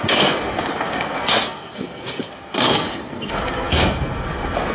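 Freestyle scooter wheels and decks hitting concrete ramps: a series of sharp clacks and thuds about a second apart over rolling noise, with the heaviest thud about four seconds in.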